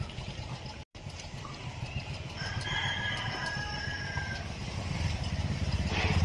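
Motorcycle engine running at low revs, getting louder as it rides past close by near the end. About two and a half seconds in, a high, drawn-out animal call lasts around two seconds.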